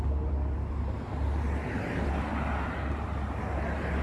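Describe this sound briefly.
Motor vehicle engine running steadily with a low drone, while other vehicles pass by.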